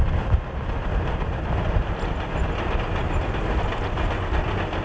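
Liugong B160C crawler bulldozer running steadily, its diesel engine rumbling and its steel tracks clattering.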